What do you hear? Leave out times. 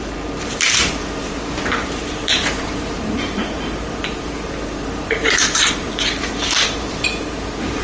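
A wooden spoon clinks and scrapes against a glass jar and a small glass bowl as pesto is scooped out and stirred into oil. There are scattered sharp knocks.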